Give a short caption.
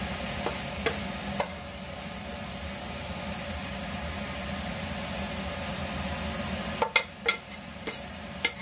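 Wooden spatula scraping and knocking in a frying pan of fried flat rice noodles over a steady hum.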